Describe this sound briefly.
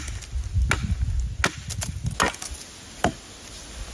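Wood being chopped with a blade.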